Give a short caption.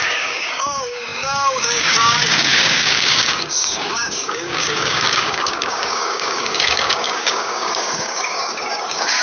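Small die-cast toy engine and trucks clicking and rattling as they are pushed by hand along plastic toy track.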